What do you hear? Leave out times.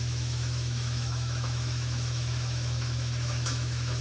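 Whole fish frying in hot oil in a wok: a steady hiss over a loud constant low hum.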